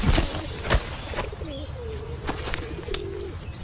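Irregular thumps and slaps of a heap of laundry being thrown about and beaten down. A pigeon coos in the middle of it.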